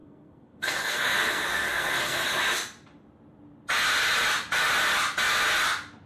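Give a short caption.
Compressed-air blowgun blowing air through the small holes of a brake master cylinder to clear out debris after cleaning.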